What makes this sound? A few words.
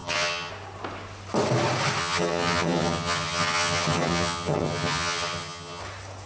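paper slips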